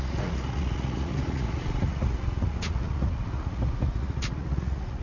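Motorcycle engine running at low speed in slow city traffic, a steady low rumble. Two sharp clicks come about three seconds in and again a second and a half later.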